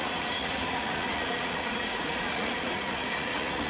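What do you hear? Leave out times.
Empty open-top coal hopper cars of a freight train rolling past, their wheels clicking and clacking over the rail joints in a steady stream.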